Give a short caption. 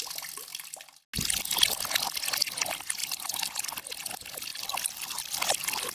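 Water running and splashing in a dense, steady patter.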